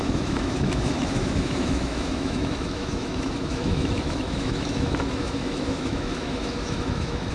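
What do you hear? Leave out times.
Wind noise on the microphone of a camera riding on a bicycle, over a steady road rumble, with a few sharp clicks.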